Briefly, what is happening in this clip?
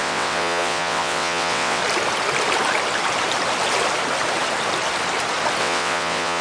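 Running water of a stream, a steady even rush.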